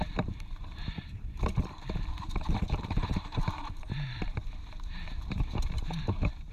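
Mountain bike jolting over a rough dirt trail: frequent irregular knocks and rattles from the bike over a low rumble.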